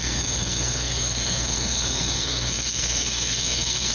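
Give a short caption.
Tiny motors and gearing of Tomytec Moving Bus System N-scale model buses running, a high-pitched whirring that swells and fades, dropping away for stretches as the buses move and pause at the stops.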